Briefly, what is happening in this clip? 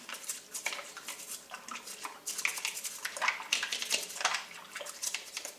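Hard plastic toy parts being washed by hand in a ceramic sink of soapy water: water sloshing and splashing, with irregular clatters and knocks of plastic against plastic and the sink.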